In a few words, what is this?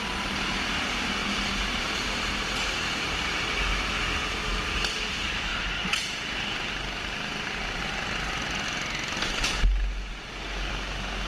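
go-kart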